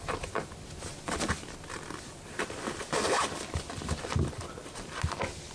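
Two kittens play-wrestling, their paws scuffing and patting on a carpet mat and a fabric cat tent in irregular small scrapes, with a few soft thumps in the second half.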